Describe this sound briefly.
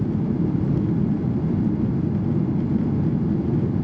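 Steady cabin noise inside a Solaseed Air Boeing 737-800 climbing out after takeoff: a low, even rumble of jet engines and rushing air that holds unchanged.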